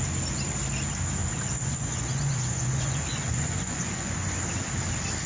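Steady high-pitched insect chorus, with paired louder pulses about every two seconds, over a low steady hum. Faint short bird chirps come and go.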